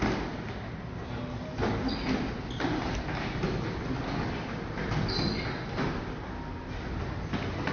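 Boxing gloves thudding as punches land during sparring: six or seven separate impacts at uneven intervals.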